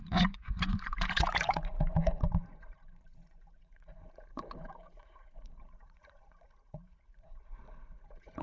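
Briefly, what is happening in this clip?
Muffled water sounds picked up underwater while swimming: gurgling and bubbling.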